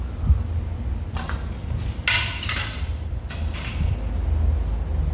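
Fishing rods being picked up and shifted among others on a floor: a few short scraping and rustling sounds, the loudest about two seconds in.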